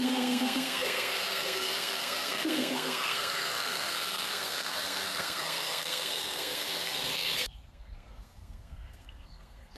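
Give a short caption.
Electric toothbrushes buzzing with a steady hum over a hiss, with a couple of short muffled voice sounds.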